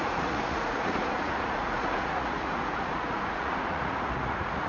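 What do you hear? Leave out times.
SNCF Z 6400 electric multiple unit pulling away on the rails, a steady rushing rumble of wheels and running gear.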